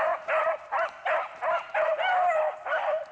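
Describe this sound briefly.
A pack of beagles baying on a rabbit's trail.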